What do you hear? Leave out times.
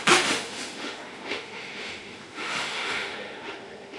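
Crunchy quinoa potato crisps being bitten and chewed.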